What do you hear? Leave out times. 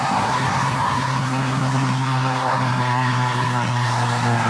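Outdoor ambience in which a motor vehicle goes by.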